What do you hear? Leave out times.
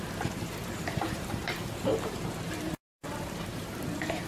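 Chilli and coriander powder frying gently in shallow oil in a nonstick pan.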